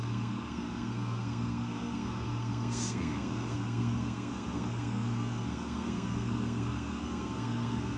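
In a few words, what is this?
machine hum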